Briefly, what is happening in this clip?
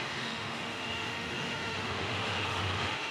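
Double-stack container train of well cars rolling past at close range: a steady rumble of steel wheels on the rails.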